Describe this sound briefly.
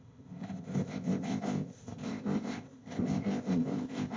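Hand saw rip-cutting a wooden board into a bass neck blank, quick back-and-forth strokes.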